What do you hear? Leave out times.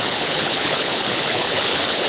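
Hill river water rushing steadily over a rock slab in a small cascade, heard close up as a loud, even rush.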